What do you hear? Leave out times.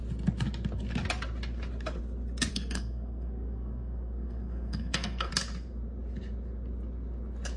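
Scattered light clicks and taps of a slow cooker's glass lid and its plastic latch clips being handled and unclipped, over a steady low hum.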